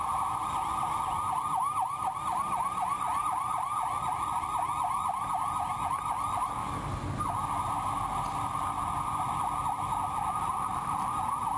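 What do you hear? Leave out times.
Emergency vehicle siren in a fast yelp.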